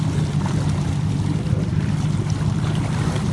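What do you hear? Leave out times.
Boat engine running with a steady low hum, with water noise over it.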